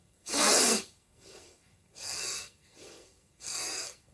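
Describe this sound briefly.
A woman sniffing hard through her nose, over and over.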